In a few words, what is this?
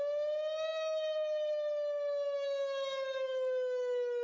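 tornado siren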